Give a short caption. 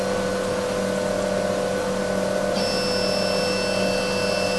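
K40 laser cutter humming steadily as its stepper motors drive the laser head during a homing run.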